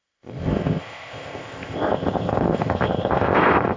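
Wind buffeting the microphone in uneven gusts over outdoor street noise. It starts about half a second in and grows louder about two seconds in.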